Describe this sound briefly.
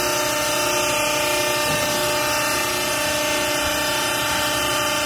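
Y82 vertical hydraulic baler's electric motor and hydraulic pump running with a steady hum.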